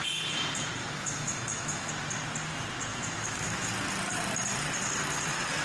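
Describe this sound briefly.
Steady background road-traffic noise.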